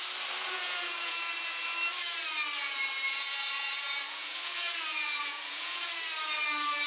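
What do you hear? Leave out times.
Handheld angle grinder grinding the edge of a steel saw blade, its whine wavering in pitch as the load on the disc changes.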